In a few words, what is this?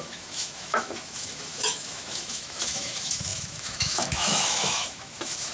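kitchen knife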